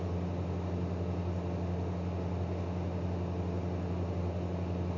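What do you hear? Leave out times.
AC TIG welding arc on a cracked cast aluminium starter motor end case, from a Hobart Beta-Wave BW 320 welder.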